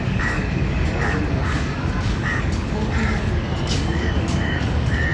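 Birds calling, a string of short calls about one or two a second, over a steady low background rumble.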